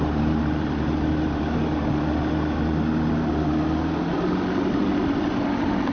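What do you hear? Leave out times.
1979 Johnson 100 hp two-stroke V4 outboard running steadily at low speed.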